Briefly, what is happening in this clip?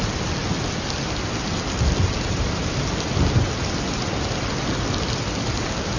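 Steady heavy rain with rolling thunder rumbling underneath. The rumble swells several times.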